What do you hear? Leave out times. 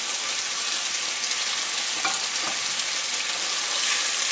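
Chickpeas, potatoes, onions and freshly added chopped tomatoes sizzling steadily in olive oil in a wok over a high gas flame, stirred with a wooden spatula.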